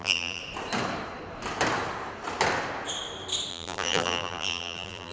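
Squash rally: the ball is struck sharply about once a second by the racket and off the court walls, between shoe squeaks on the court floor.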